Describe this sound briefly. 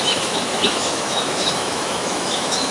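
Steady outdoor background noise with many short, high chirps of small birds scattered throughout.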